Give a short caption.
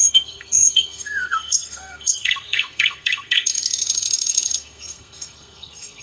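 Songbirds chirping and calling, with quick down-slurred notes and rapid trills.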